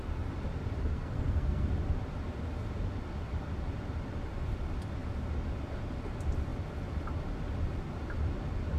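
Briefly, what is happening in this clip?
Road and tyre noise inside the cabin of a Jaguar I-Pace electric robotaxi on the move, a steady rumble with no engine note.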